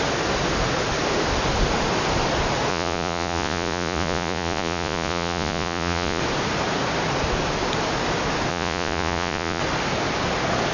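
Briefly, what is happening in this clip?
Rushing water, a loud, steady, even wash of noise.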